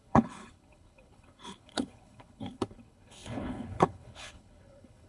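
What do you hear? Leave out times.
Handling sounds of miniature kitchen things: a cloth rubbing over the surface in short strokes, and a series of sharp taps and knocks as a small wooden cutting board is set down and positioned.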